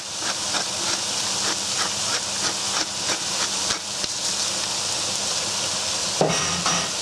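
Geschnetzeltes strips, onion and garlic frying in olive oil in a pan, sizzling steadily. Through the first half, a pepper mill grinds over the pan with quick repeated clicks. A knock about two-thirds of the way in.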